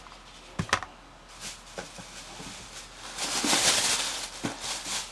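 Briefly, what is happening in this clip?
Small items being handled on a tabletop: scattered light clicks and knocks.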